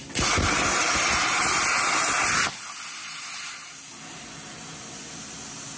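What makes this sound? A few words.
plasma cutter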